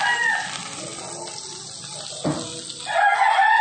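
Flour-coated chicken pieces sizzling in deep palm oil in a pan, with a rooster crowing near the end; the tail of an earlier call fades out at the start.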